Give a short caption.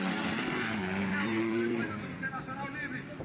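Motocross dirt bike engines racing on the track, held at high revs with the pitch stepping up and down as the riders shift and roll on and off the throttle.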